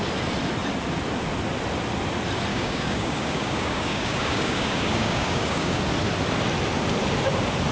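Ocean surf breaking and foaming white water washing around a rock: a steady, even rush of water.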